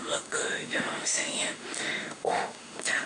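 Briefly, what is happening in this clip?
A woman whispering close to the microphone, with small clicks between the words.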